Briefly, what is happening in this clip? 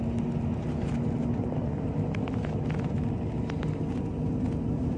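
Iveco Daily minibus heard from inside the passenger cabin while driving: a steady engine drone with road rumble, its pitch climbing slowly as the bus picks up speed.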